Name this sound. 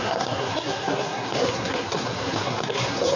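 wooden spoon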